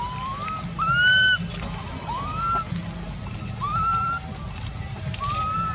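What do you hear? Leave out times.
Infant long-tailed macaque giving a string of short, high coo calls, some arched and some rising in pitch, about ten in all: a baby's begging cries to its mother.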